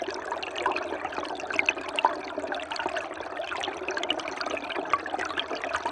Soundscapes > Other
251006 Albi Ruisseau de Caussels Downstream rock stepbridge - In riffle - Hydrophone resting flat
Subject : Hydrophone recording near the downstream rock stepbridge of Ruisseau de Caussels. Here in the Riffle. Microphone placed under a few rocks to hold it inplace. Date YMD : 2025 October 06 Location : Albi 81000 Tarn Occitanie France. WIth a DIY piezoelectric hydrophone. Weather : Nice sunny day. Low to no wind. Processing : Trimmed and normalised in Audacity. Notes : Thanks to Felix Blume for his help and instructions to build the microphone, and Centre D'art le Lait for organising the workshop to build the DIY hydrophone. Note Rivers are low. Tarn probs has 1m less and Ruisseau Caussels some 30cm less.
under-water, Ruisseau-de-Caussels, FR-AV2, 81000, Hydrophone, Tascam, Albi, riffle, In-riffle